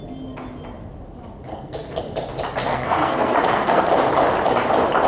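A room of people clapping, starting about one and a half seconds in and building into steady applause.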